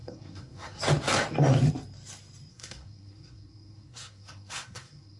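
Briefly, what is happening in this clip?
Kitchen knife slicing lengthwise through a long green brinjal on a plastic cutting board: scraping cuts and light knocks of the blade on the board.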